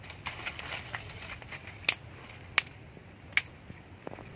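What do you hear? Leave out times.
Small fire of dry twigs crackling, with a few sharp snaps scattered through and a soft rustle of dry twigs and leaves as sticks are pushed into the flames.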